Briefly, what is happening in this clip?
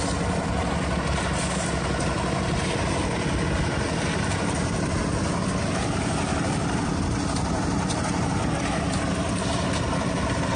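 Small engine of concrete-pouring machinery running steadily at a constant speed, with a few short scrapes on top.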